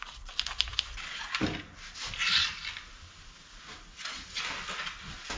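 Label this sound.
cordless drill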